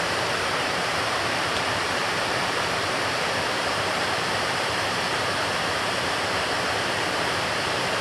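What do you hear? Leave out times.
A steady, even rushing noise with nothing standing out from it and no change in level.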